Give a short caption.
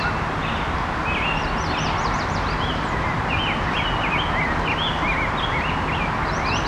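Steady rush of the St. Croix River's flowing water.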